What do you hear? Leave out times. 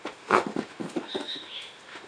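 Deer fawns moving about: scattered knocks and scuffs.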